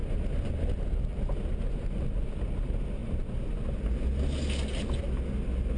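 Land Rover 4x4 driving slowly on a rough dirt track, heard from inside the cabin: a steady low engine and drivetrain rumble with tyre and body noise. A brief rasping noise comes about four and a half seconds in.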